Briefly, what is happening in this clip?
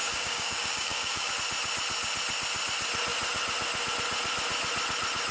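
Small clicks and taps of handling.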